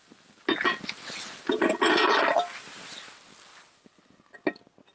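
Metal cookware lid clanking as it is picked up and set over a camp frying pan on a small wood-burning stove: two sharp clinks, then a short loud clatter of metal on metal, and one more clink near the end.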